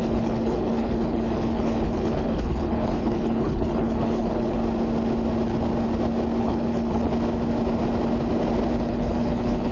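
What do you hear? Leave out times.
Inside the cabin of a Mazda RX-8 cruising on the motorway: steady tyre and road rushing noise with the rotary engine's hum.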